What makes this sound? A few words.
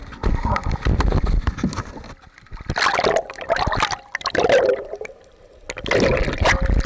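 water splashing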